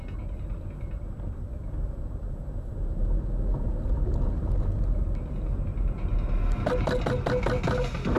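Car driving, heard from inside the cabin through a dashcam: a steady low rumble of engine and road. About six and a half seconds in comes a quick run of sharp knocks lasting about a second and a half, with a dotted tone running under them.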